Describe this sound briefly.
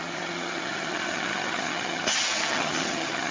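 Engine of a lifted four-wheel-drive pickup pulling slowly through deep mud ruts, its pitch rising and falling with the throttle.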